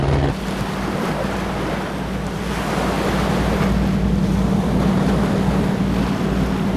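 Wind and water on open sea, with the low steady hum of a fishing boat's engine. A steady mechanical drone stops less than half a second in.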